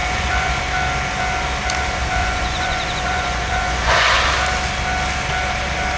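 Distant freight train hauled by a Sangi Railway ED45 electric locomotive, running with a steady low rumble, with a short hiss about three and a half seconds in.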